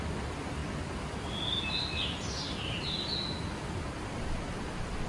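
A small songbird sings one short phrase of a few whistled notes with quick up-and-down sweeps, about one and a half seconds in, over a steady hiss. The hiss grows louder and more uneven near the end.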